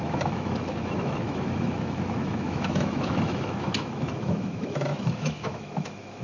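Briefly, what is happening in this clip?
Open safari game-drive vehicle driving slowly off-road through bush, its engine running steadily with scattered knocks and rattles from the rough ground.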